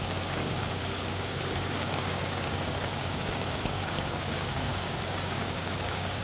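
Thick tomato, meat and zucchini sauce simmering in a frying pan: a steady sizzling, bubbling sound, with a low steady hum underneath.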